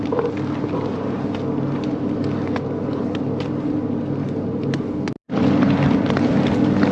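Steady hum of a 100 kW wind turbine's machinery running a couple of metres overhead, made of several constant low tones, with scattered light ticks. It drops out for a moment about five seconds in and comes back a little louder.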